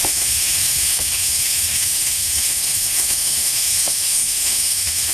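Chicken thighs and whole garlic heads frying in hot oil in a frying pan, a steady sizzle with a few faint pops.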